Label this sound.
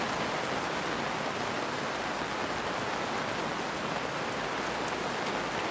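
rain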